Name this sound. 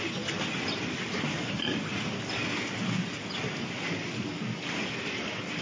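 pig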